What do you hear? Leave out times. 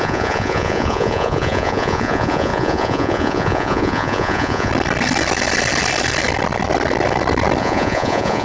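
Helicopter's turbine engine and rotor running steadily, heard from inside the cabin.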